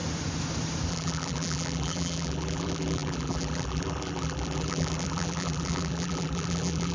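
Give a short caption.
Coach's diesel engine running steadily at low speed, heard from inside the cab.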